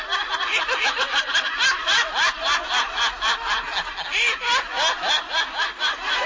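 Men laughing heartily, a quick, even ha-ha-ha rhythm.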